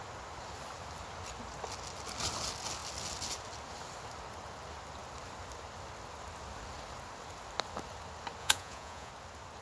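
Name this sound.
match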